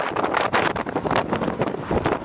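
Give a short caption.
Wind buffeting the microphone over the steady road and engine noise of a car driving along, heard from inside the moving car.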